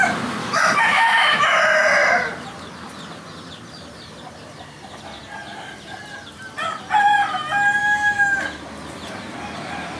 Ubud, Bali, Indonesia - Roosters of Ubud
Roosters are everywhere in Bali - these guys where found by the side of the road, kept in baskets to sell (I presume) - H4n, Stereo Internal Mics, 120 degrees
Kabupaten Gianyar, Bali, Indonesia, 13 April 2014, 10:00